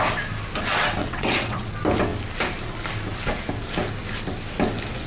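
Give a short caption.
Spatula stirring and scraping a thick mashed raw-banana mixture in a frying pan: irregular short scrapes and knocks against the pan over a light sizzle of frying.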